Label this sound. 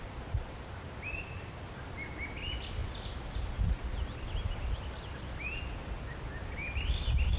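songbird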